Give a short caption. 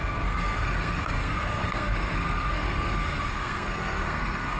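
Go-kart engine noise, a steady rasp with a wavering whine and a few sharp clicks.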